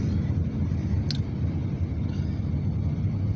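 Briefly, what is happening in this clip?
Steady low road rumble of a car driving, heard from inside the cabin.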